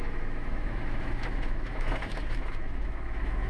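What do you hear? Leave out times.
Massey Ferguson 6499 tractor's six-cylinder diesel engine running under way, heard from inside the cab.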